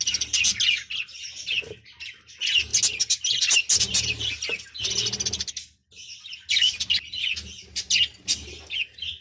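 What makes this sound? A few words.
budgerigar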